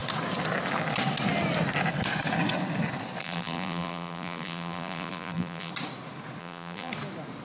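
Roller-ski pole tips striking the asphalt in pairs about once a second, over the low rumble of roller-ski wheels on the road. Both fade as the skiers move away.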